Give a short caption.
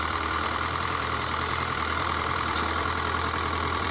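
New Holland 80-66S tractor's diesel engine running steadily under load while it pulls a disc plough through the soil.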